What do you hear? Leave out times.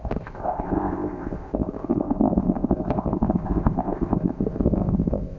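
Muffled water sloshing and gurgling, heard through a GoPro's waterproof housing as the camera bobs just under the surface.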